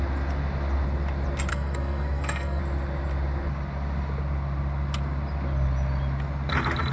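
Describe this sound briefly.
Heavy machinery engine running steadily.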